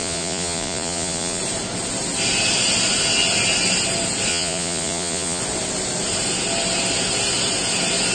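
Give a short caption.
Steady mechanical din of a factory hall's machinery.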